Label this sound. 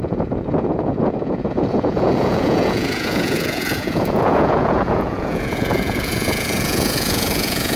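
go-kart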